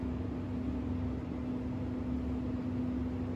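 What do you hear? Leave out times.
Steady hum of kitchen machinery, a continuous drone with one held low tone.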